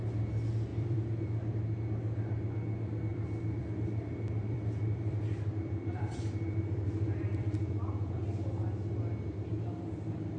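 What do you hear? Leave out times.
Steady low machine hum with a thin high tone above it, and faint voices in the background.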